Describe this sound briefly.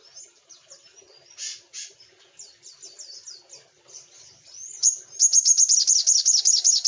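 Olive-backed sunbird singing.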